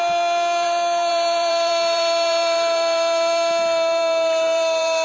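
A football commentator's long drawn-out 'gooool' goal cry, one unbroken note held at a steady pitch.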